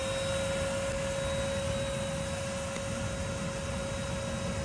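Handheld cordless electric blower running at a steady speed, a high whine over a rush of air, blowing into a campfire to fan the embers.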